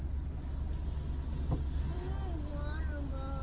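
A car engine idling with a steady low hum, heard from inside the cabin, with a single sharp click about one and a half seconds in.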